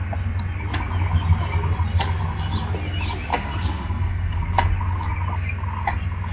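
Sneakers tapping on a concrete sidewalk, one sharp tap about every second and a quarter, as the feet hop in and out from a plank. Birds chirp faintly in the background.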